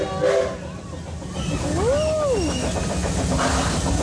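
Steady low rumble of an amusement-park ride running, with a short rising-then-falling tone about two seconds in.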